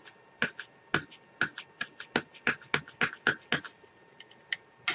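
Ink pad tapped again and again onto a clear acrylic-mounted rubber stamp to ink it: a run of light, sharp plastic taps, about two a second and then quicker, with a firmer double tap near the end.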